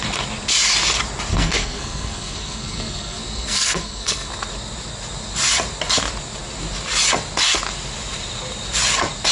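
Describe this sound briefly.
Glossy photo prints and photocards handled close to the microphone: slid, shuffled and set down, making a string of short, irregular rustles and scrapes.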